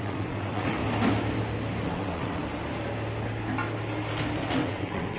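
Paper straw making machine for 9.8 mm five-ply straws running: a steady mechanical hum with a constant low motor tone and a few light clicks about two-thirds of the way through.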